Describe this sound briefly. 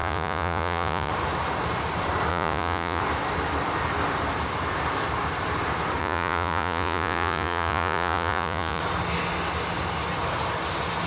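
Union Pacific diesel locomotives idling, a steady low rumble that holds without change.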